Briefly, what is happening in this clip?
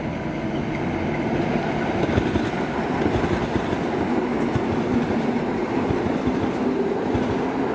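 PKP EN71 electric multiple unit pulling away and drawing nearer.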